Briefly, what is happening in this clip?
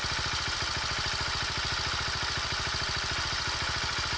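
Husqvarna motorcycle engine idling steadily in first gear with the clutch held in and being let out very gently, with no throttle.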